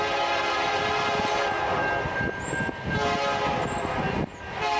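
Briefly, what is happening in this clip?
Norfolk Southern freight train's locomotive air horn sounding a chord in a grade-crossing sequence.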